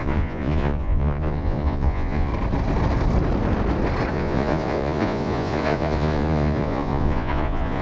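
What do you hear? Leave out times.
Wooden roller coaster train running fast along its track, a loud continuous rumble and rattle with heavy wind buffeting on the microphone.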